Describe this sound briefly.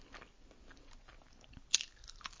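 Close-miked chewing and biting of Domino's cheese pizza: irregular crunches of crust and soft clicks, with a few sharper snaps.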